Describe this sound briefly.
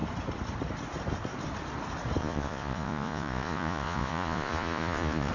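Motorcycle engine running as it rides along a city street, with steady road and traffic noise.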